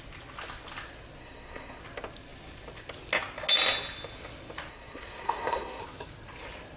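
A sharp metallic clink with a brief ring about three seconds in, then a wooden spatula stirring and scraping jackfruit and spices around a pressure cooker pan, with a few knocks against the pot over the last couple of seconds.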